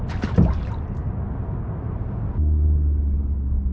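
A short splash with dripping water about half a second in. Later a low steady hum lasts a little over a second.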